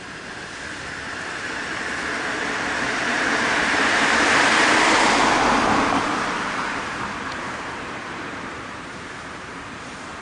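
A road vehicle driving past: its noise swells over about five seconds, peaks near the middle and fades away.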